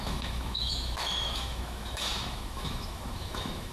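Badminton rackets striking a shuttlecock in a rally, sharp cracks about once a second that ring briefly in the hall. Short high squeaks of shoes on the wooden court floor come in between.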